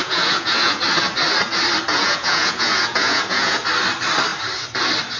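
SB7 spirit box sweeping rapidly through radio stations: a steady stream of radio static chopped into short bursts about four times a second.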